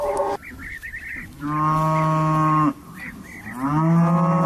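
Cows mooing: two long, level moos, the second beginning near the end, with a short call right at the start.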